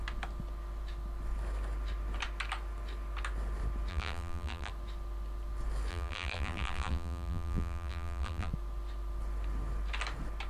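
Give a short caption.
Typing on a computer keyboard in short runs of key clicks with pauses between them, over a faint steady hum.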